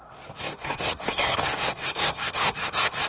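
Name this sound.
hand saw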